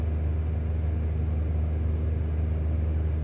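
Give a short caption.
Lanson 200 mm exhaust fan running steadily with its cover removed: a steady low motor hum with several even tones above it and a hiss of moving air.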